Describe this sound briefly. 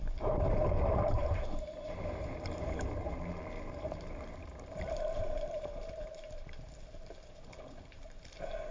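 Water noise picked up by an action camera in its underwater housing on a speargun during a breath-hold dive.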